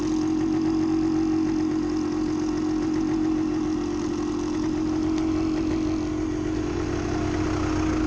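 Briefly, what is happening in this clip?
Suzuki TSR dirt bike's engine idling steadily.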